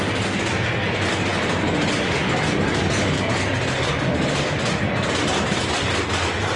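Mine-train roller coaster running along its track inside a rock tunnel: a loud, steady rumble of the cars with a rapid, irregular rattling clatter of wheels and train.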